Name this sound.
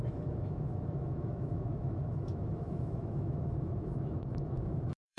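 airplane cabin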